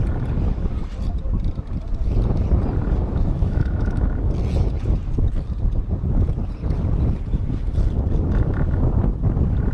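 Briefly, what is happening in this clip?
Wind buffeting an action camera's microphone on a fishing boat at sea, with scattered soft handling knocks.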